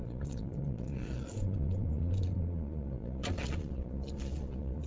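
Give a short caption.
Close-up chewing and lip-smacking of someone eating chicken wings, stripping the meat off the bone, with many small wet clicks over a steady low hum.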